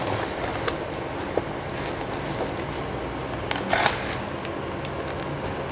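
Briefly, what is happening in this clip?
Utility knife cutting and scraping at packing tape on a cardboard parcel, with the crackle and taps of the box being handled.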